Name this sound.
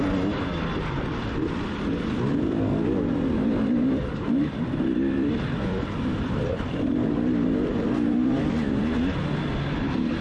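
dirt bike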